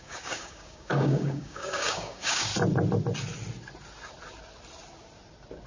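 A long metal bar knocked down onto a wooden pallet about half a second in, then a couple of seconds of plastic wrapping crinkling and rustling as it is handled.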